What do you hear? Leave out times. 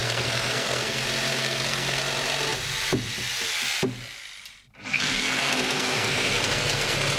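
Two jigsaws running at once, each cutting through a thick planed spruce beam: a steady, dense saw drone.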